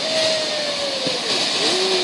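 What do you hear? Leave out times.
Ground fountain fireworks spraying with a steady loud hiss, with a few faint whistles that fall in pitch.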